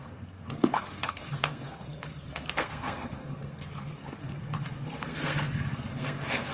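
Dry, dusty concrete-and-sand lumps being crushed and crumbled by hand, with irregular sharp crunches and crackles, the sharpest about a second in. A low steady drone runs underneath.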